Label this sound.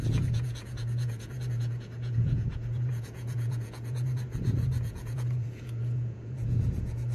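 pencil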